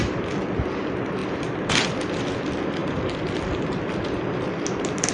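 Metallic foil gift wrap crinkling and tearing as a present is unwrapped: a few sharp crackles, the loudest about one and a half seconds in and a quick cluster near the end, over a low background hiss.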